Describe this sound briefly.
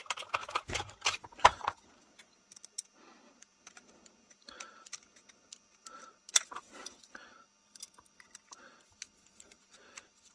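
Small metal gun parts and a screwdriver clicking and scraping against each other while a percussion pistol's lock is put back together.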